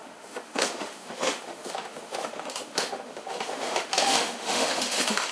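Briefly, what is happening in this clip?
A cardboard toy box being opened and its clear plastic packaging insert pulled out.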